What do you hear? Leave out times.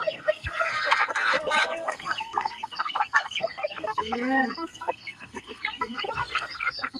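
A large flock of hens clucking and squawking continuously as they crowd in and peck at rice.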